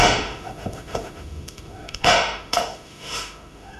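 Kitchen knife chopping raw chicken wings on a wooden cutting board: two sharp chops about two seconds apart, the second followed by a lighter knock. Faint short cat meows come in between, and a falling meow trails off right at the start.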